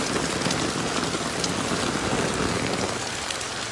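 Steady heavy rain falling on a large umbrella held over the phone and on the wet street, with many small drop clicks. About three seconds in a low car engine hum comes in faintly.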